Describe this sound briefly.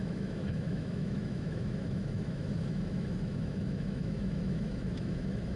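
Steady low rumble of a vehicle driving on a snow-covered road, heard from inside the cabin: engine and tyre noise.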